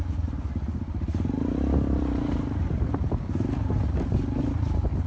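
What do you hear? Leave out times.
Honda XR125's single-cylinder four-stroke engine running while riding a rough dirt track, its note rising and falling a few times.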